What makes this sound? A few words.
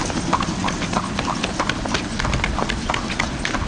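horse hooves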